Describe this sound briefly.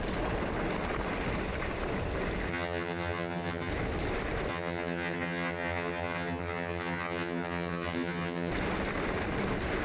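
Wind rushing over the microphone with the rolling noise of a mountain bike on a trail.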